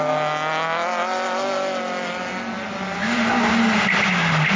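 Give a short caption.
Rally-prepared Renault Clio hatchbacks racing uphill one at a time. Their four-cylinder engines rev hard, the pitch climbing and dropping with gear changes and with lifting for bends, and there is some tyre squeal.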